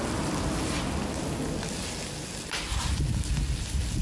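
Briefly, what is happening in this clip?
Spiced mutton, whole shallots and eggplant sizzling in a wok while a metal spatula stirs and scrapes them, clicking against the pan, as the shallots and eggplant soften.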